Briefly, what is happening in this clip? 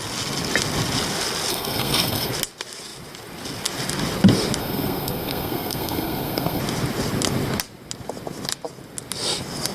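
Eggs beaten in a stainless steel bowl.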